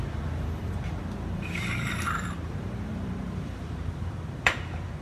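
A ceramic coffee cup and saucer being lifted off a stone counter, with a brief scraping clink about two seconds in. There is a sharp click near the end, over a steady low hum.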